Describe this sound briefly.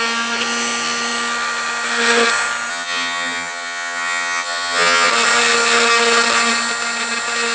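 A Dremel rotary tool running with a steady whine and grinding as its bit drills into the epoxy casing of a Dallas DS1287 clock chip to free the internal battery pins.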